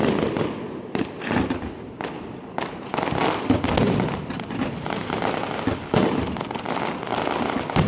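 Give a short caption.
Fireworks display in a dense, continuous barrage.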